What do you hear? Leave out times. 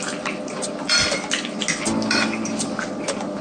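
A metal fork clinking and scraping against a bowl while eating.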